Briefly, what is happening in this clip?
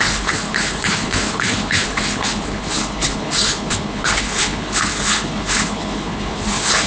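Hands patting and pressing pizza dough bases on a flour-dusted granite counter.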